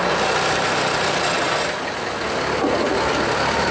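Forklift engine running steadily while it pulls open an aircraft engine cowling by a strap.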